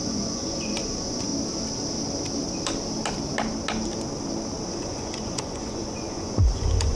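Steady high-pitched drone of tropical forest insects, with four sharp clicks or snaps about three to four seconds in and a heavy thump near the end.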